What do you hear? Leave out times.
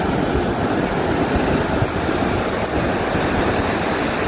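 Ocean surf rushing in the shallows: a steady wash of waves and foam.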